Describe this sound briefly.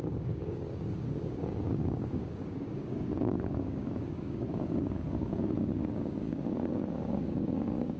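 Distant roar of a Delta II rocket's main engine and solid rocket boosters during ascent: a deep, steady rumble with scattered crackles.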